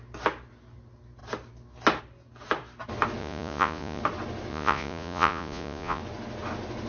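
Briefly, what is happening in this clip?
Kitchen knife chopping on a plastic cutting board: a few separate cuts through an onion.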